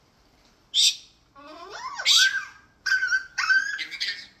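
Eclectus parrot calling: a short harsh screech about a second in, then a whining call that rises and falls, then two harsh squawks over a held tone.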